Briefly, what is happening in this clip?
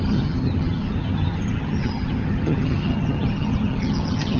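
Outdoor ambience: a steady low background rumble with faint bird chirps scattered throughout.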